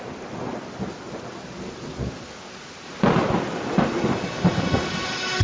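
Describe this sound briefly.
Thunderstorm.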